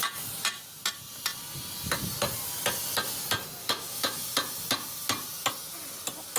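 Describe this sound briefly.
Hammer tapping on a metal tool against a dozer radiator.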